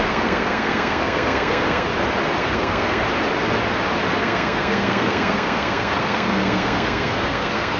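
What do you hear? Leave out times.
O gauge Lionel toy trains running on steel three-rail track: a steady rushing noise of wheels rolling on the rails and motors running, with no whistle or distinct knocks.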